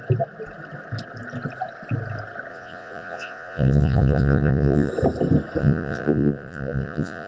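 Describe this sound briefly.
Underwater sound of a diver breathing: long spells of bubbling and gurgling.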